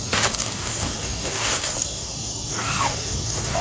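Footsteps and rustling on dry leaf litter, a few short crackles in the first couple of seconds, over a steady chorus of insects. A brief falling whistle sounds about three seconds in.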